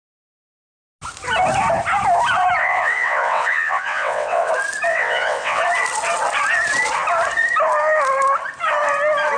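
After a second of silence, a pack of beagles baying together without a break, several overlapping howling voices: hounds in full cry on a cottontail's trail.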